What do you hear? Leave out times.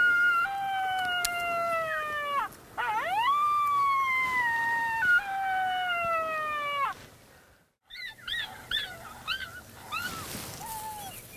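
Coyote howling.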